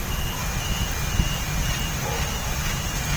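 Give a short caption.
Heavy rain falling steadily.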